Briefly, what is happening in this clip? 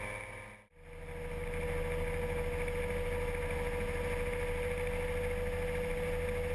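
Kolb ultralight aircraft's engine running steadily in flight, a constant drone.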